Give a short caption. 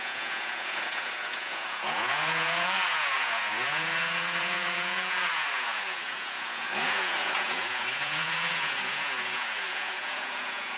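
Two-stroke chainsaw cutting walnut limbs.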